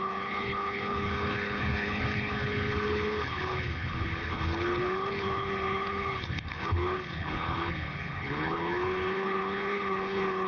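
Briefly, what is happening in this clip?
1974 Rupp Nitro snowmobile's two-stroke engine at racing speed, heard up close from on board: a steady high-pitched run that dips and climbs again in pitch over and over as the throttle is eased and reopened through the turns. Three sharp knocks cut in along the way.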